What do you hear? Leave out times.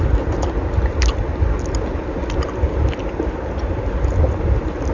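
Close-miked chewing and eating: a steady run of small wet clicks and crunches from the mouth, over a low steady rumble.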